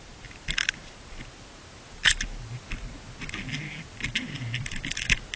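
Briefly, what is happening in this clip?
Scattered sharp clicks and scratchy crackles from an underwater camera rig on a fishing line, over a faint steady hiss.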